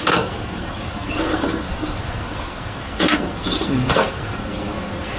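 Four short, sharp knocks and clicks, spaced irregularly: tools or parts being handled during engine work.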